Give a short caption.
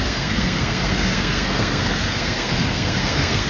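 Steady outdoor background noise: an even low rumble with hiss and no distinct events.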